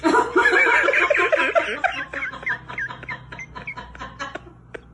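A person laughing in a quick run of giggles, loudest in the first two seconds, then tailing off into quieter snickers.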